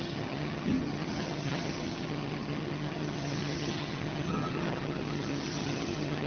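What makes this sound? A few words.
machinery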